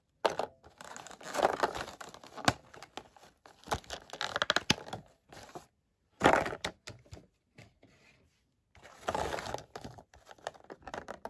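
Clear plastic packaging insert of a Funko Pop figure crinkling and crackling as it is handled, in irregular bursts with sharp clicks and a short lull about two thirds of the way through.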